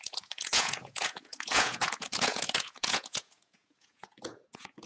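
Foil wrapper of an Upper Deck Extended Series retail hockey card pack being torn open and crinkled in the hands: dense crackling that stops about three and a half seconds in. A few soft clicks follow as the cards inside are handled.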